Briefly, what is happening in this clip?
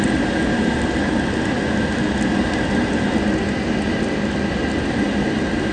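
Steady hiss of food cooking at a Korean barbecue table.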